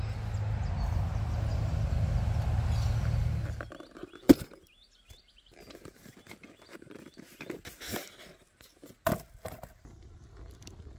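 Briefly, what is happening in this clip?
Handling noise from a compact camping gas stove's parts being fitted together and packed: scattered clicks and knocks of plastic and metal pieces.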